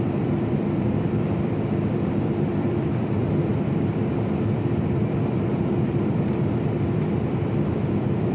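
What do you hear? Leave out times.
Mercedes-Benz Actros lorry cruising at steady road speed, heard from inside the cab: a constant low engine drone with tyre and road rumble. A faint high whine sits above it and slowly drops in pitch.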